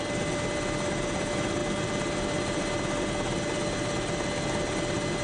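Steady engine drone of the aircraft filming the footage, heard from inside its cabin, with a constant whine on top.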